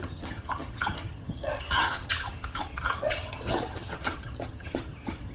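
Close-up eating sounds of raw soy-marinated mud snails being spooned into the mouth and chewed: a steady run of small clicks and pops, with one sharper click about one and a half seconds in.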